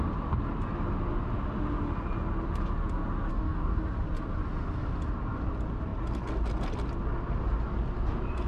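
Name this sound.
road noise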